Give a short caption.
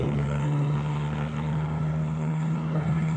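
Mahindra Arjun 605 tractor's diesel engine running at a steady pace while pulling a heavily loaded sugarcane trolley.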